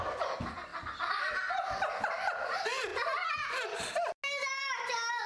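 A man and a young girl laughing hard together, his deep pulsing belly laugh under her higher giggles. It breaks off suddenly near the end, and a child's high voice follows.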